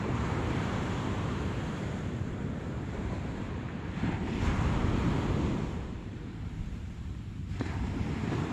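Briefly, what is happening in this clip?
Small waves breaking and washing up the sand.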